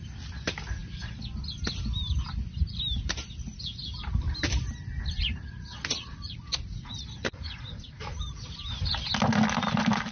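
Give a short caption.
Small birds chirp over and over throughout, with scattered sharp clicks.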